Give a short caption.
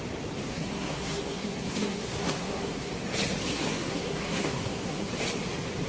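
Steady rush of turbulent water churning below a weir's sluice gate, with a few brief louder moments.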